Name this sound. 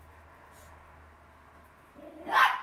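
dog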